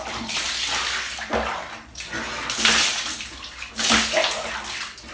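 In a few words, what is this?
poured water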